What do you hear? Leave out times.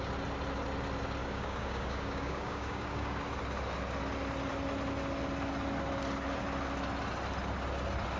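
Mack Granite truck's diesel engine running steadily.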